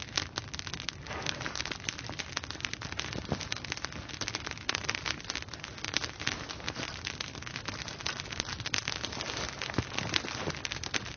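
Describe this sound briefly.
Open wood campfire crackling steadily, a dense run of small snaps with a few louder pops scattered through.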